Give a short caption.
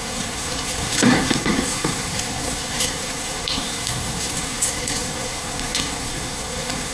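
Kittens crunching dry kibble and pawing it about in and out of their food bowl: scattered sharp clicks and crunches.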